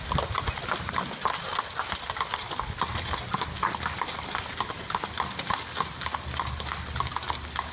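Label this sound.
horse hooves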